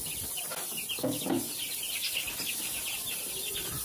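Chickens clucking, two loud clucks about a second in, over a steady run of high chick peeps, with a knife chopping herbs on a wooden cutting board.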